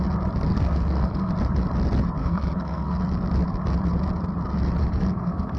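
Steady, loud rumble of a moving vehicle in motion, with engine and road noise and no break or change.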